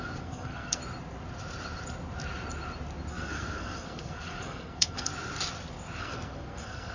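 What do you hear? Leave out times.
A 12-volt cigarette-lighter plug being pushed and wiggled in its socket on a car battery.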